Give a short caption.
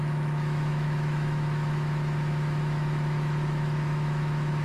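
Belt-driven circular sawmill running steadily with its head saw spinning free, not in the cut: the power unit and drive hold one even, unchanging drone.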